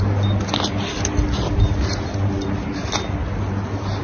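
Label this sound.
dog harness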